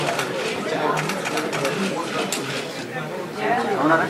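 Indistinct background chatter of people talking in a room, low and steady, with scattered faint clicks.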